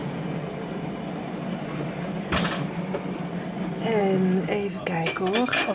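Crockery and cutlery clinking: one sharp clink about two seconds in and a quick run of clinks near the end, over a steady low room hum and faint background voices.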